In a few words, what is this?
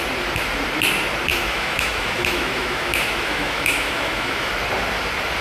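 clicks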